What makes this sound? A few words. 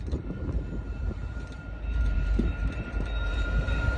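freight train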